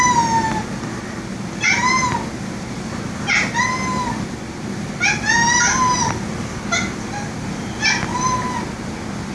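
Siamese cat meowing at a spider on the ceiling: a string of about eight short meows, each rising then falling in pitch, with gaps of one to three seconds between them.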